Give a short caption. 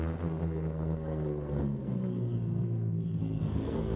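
Yamaha R15's 155 cc single-cylinder motorcycle engine revving hard, its pitch climbing and dropping several times as the rider accelerates and shifts. Part of this is inside a long covered tunnel, where the exhaust sound is different.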